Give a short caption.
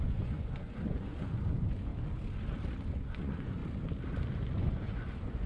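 Wind buffeting the microphone on a moving bicycle, over a steady rolling rumble of tyres on the road.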